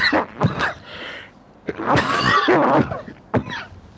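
A man coughing and clearing his throat into a close microphone: two short coughs at the start, then a longer rough bout about two seconds in, and a brief last one near the end.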